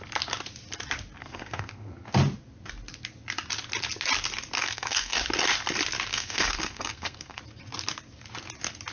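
Foil wrapper of a 2021 Topps Tier One trading card pack crinkling and tearing as it is ripped open by hand. Scattered crackles grow dense about three and a half seconds in, with one soft thump a little before that.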